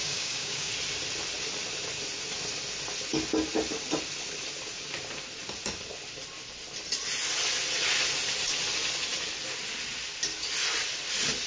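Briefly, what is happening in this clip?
Hot water hitting dry-roasted semolina in a hot steel kadhai, sizzling and hissing.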